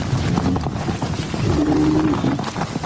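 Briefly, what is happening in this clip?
Horse hooves clip-clopping as a horse is ridden over ground, a dense run of irregular hoof knocks.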